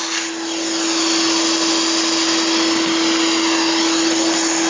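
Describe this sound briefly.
Domestic vacuum cleaner running with a steady hum and rushing air, drawing through a ProScraper vacuum scraper as its tungsten carbide blade strips blistered paint from a wooden window sash.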